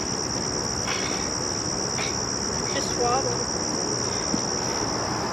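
Insects trilling in a steady, high-pitched chorus that does not let up, typical of crickets or katydids in summer grass and trees.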